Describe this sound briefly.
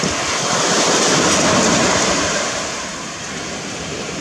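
Sea surf washing on a beach.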